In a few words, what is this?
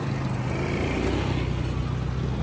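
ATV engine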